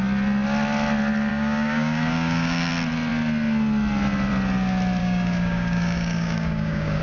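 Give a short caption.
Sport motorcycle engine heard from the bike's own onboard camera, its pitch rising under throttle and falling off into the bends in two long sweeps.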